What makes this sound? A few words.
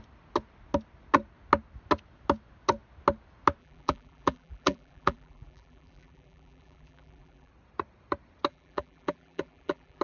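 wood chopping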